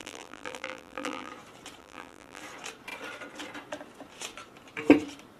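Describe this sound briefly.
Copper wire being pulled through a homemade wire stripper, its red plastic insulation split and peeled away.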